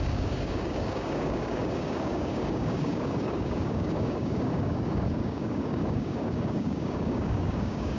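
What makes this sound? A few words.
car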